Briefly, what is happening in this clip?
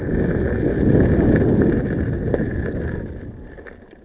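Riding noise on a gravel path.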